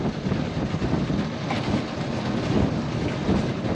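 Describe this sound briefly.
Wind buffeting the microphone on a moving motorbike, a continuous low rumbling rush.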